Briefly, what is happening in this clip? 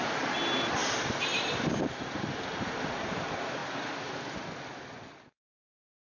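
City traffic: a steady din of cars, trucks and buses, with a few brief high squeaks.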